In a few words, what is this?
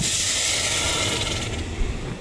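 faucet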